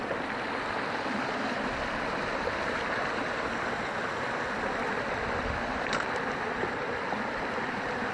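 Running stream water rushing steadily, with a brief high chirp about six seconds in.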